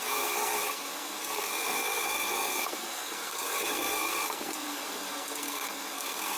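Electric sewing machine running steadily, stitching a seam along the edge of a churidar top's fabric.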